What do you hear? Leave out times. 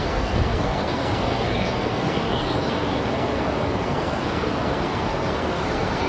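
Ballast train pulling away into the distance, a steady rumble of wheels on track.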